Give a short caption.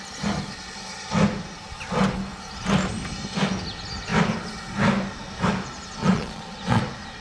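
BR Standard Class 4 2-6-4T steam locomotive 80136 pulling away with a train.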